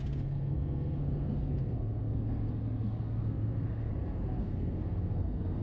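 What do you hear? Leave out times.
Inside the cab of a Ford Super Duty pickup with a 6.7 L Power Stroke diesel V8 at highway speed: a steady engine drone over road and tyre noise.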